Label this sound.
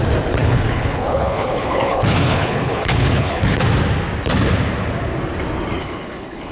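basketball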